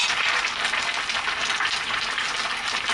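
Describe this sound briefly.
A pot of soup simmering and bubbling on a gas burner while a metal spoon stirs it.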